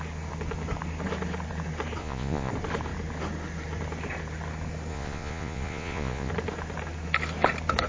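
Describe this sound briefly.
Bicycle rattling along a bumpy dirt track.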